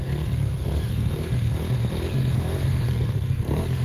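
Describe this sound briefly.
Honda CRF four-stroke dirt bike engine running.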